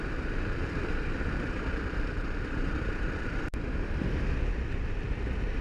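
Honda Rally dual-sport motorcycle riding at speed on a gravel road: steady engine, wind and tyre noise on the rider's helmet microphone. The sound drops out for an instant a little past halfway.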